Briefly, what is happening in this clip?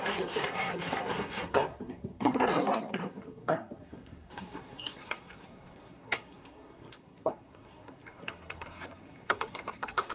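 Hand tools working on a wooden box: a screwdriver turning screws out of metal fittings, with stretches of scraping, clicks and knocks against the wood.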